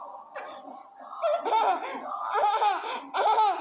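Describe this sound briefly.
A one-year-old boy laughing in repeated bursts of high-pitched giggles.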